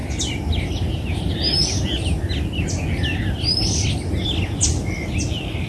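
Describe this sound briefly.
Many birds chirping and calling in a busy overlapping chorus, over a steady low rumble.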